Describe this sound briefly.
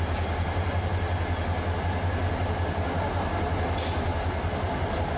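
Diesel-electric locomotive's engine running with a steady low drone as it rolls slowly past on the rails, with a thin high wheel squeal at times.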